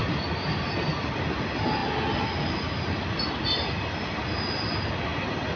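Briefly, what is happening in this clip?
Freight train wagons rolling past on the rails: a steady rumble of steel wheels with short high-pitched wheel squeals now and then.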